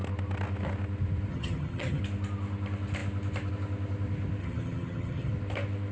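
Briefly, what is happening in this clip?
A kitten batting at a plastic tower-of-tracks ball toy: scattered light clicks and taps of paws and the ball against the plastic tracks, irregular throughout, over a steady low hum.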